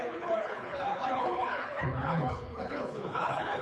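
Speech only: men's voices talking and chattering over one another, the words not clearly made out, in a large room.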